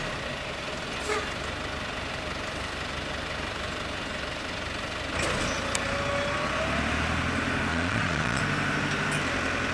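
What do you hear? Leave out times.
JCB Fastrac tractor's diesel engine running under load, driving a tractor-powered wood chipper.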